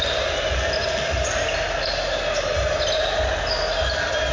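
Basketball being dribbled on the court: repeated low thumps, roughly one every half second with a gap in the middle, mixed with short high sneaker squeaks.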